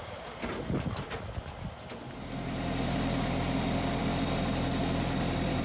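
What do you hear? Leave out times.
Steady drone of a Fendt 311 tractor's engine heard from inside the cab.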